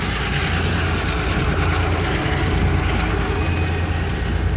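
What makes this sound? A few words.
diesel locomotive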